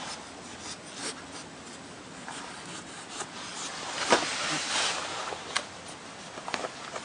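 Cat mouthing, licking and rubbing its face on a cloth catnip pillow: soft rubbing of fur on fabric with scattered small wet clicks, a few of them sharper around the middle.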